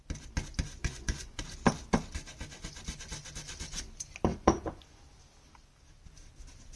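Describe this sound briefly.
A small bristle brush scrubbing the pads of a circuit board where a jumper has just been desoldered.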